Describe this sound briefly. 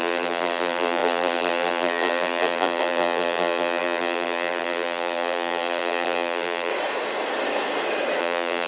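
Loaded autorack freight cars rolling past: a steady rumble and rattle of steel wheels on rail, with clickety-clack over the rail joints.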